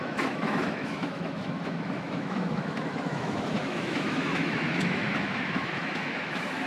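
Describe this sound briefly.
Roller coaster train running along its steel track, wheels clacking.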